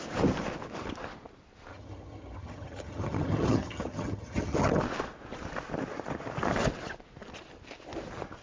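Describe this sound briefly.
Zip on a folded tent's canvas travel cover being pulled closed in several separate runs, with the fabric rustling and being handled in between.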